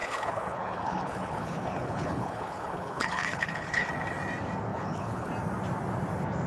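Aerosol spray-paint cans clinking: a short cluster of metallic clicks right at the start and another, louder one about three seconds in. Steady freeway traffic noise runs underneath.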